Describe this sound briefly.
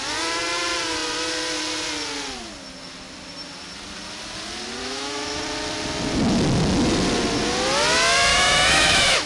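Electric motors and propellers of an X8 octocopter FPV cinelifter whining, the pitch rising and falling with the throttle.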